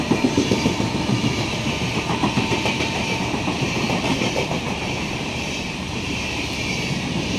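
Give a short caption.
The Shaktipunj Express's locomotive horn sounds in long blasts as the express passes through the station without stopping.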